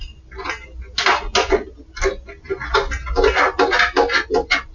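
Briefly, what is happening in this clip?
Light, irregular metallic clicks and taps of hands working bolts and square nuts on a metal conveyor's side rail.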